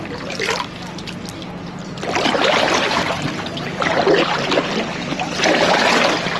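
Kayak paddle blades dipping and splashing in the water of an inflatable kayak being paddled, coming in several louder bursts a second or so apart.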